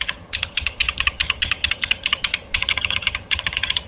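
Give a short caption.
Typemaster 180 mechanical keyboard with a POM plate, lubed and filmed Alpaca V2 linear switches and Durock V2 stabilizers, being typed on in runs of rapid keystrokes.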